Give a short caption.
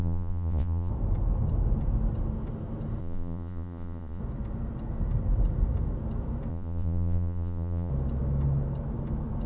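Low road and engine rumble inside a Mercedes-Benz W212 E-Class cabin while driving, swelling louder a few times, with a few faint clicks.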